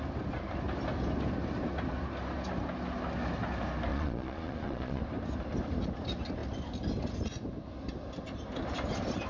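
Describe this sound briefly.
Zoomlion ZD160S-3 crawler bulldozer working: its diesel engine runs steadily, its note shifting now and then, while its steel tracks clatter and clank.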